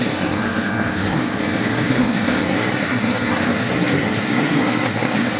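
Excavator's diesel engine running steadily: a constant low hum under a noisy rush.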